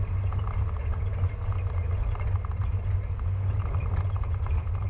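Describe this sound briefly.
Off-road vehicle driving slowly over a rough, rutted dirt and gravel track: a steady heavy low rumble of engine, tyres and body.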